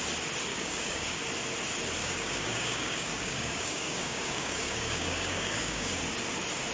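Steady factory machinery noise: an even, unbroken hiss with a faint steady hum, with no distinct knocks or clatter.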